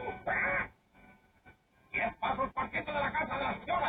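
Audio of a television programme heard through the TV's speaker: a short burst, about a second of silence, then a run of quick, choppy sounds.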